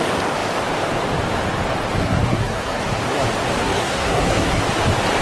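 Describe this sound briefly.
Small sea waves breaking and washing up a sandy beach, a steady rush of surf, with wind buffeting the microphone.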